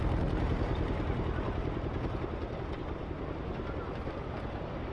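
Miniature ride-on passenger train passing close by: a steady mechanical rumble with a dense rattle of the cars running over the track.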